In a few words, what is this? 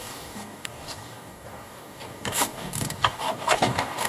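child playing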